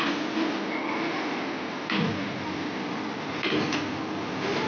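A few sharp knocks, spaced a second and a half to two seconds apart, the third a quick double knock, over a steady low hiss.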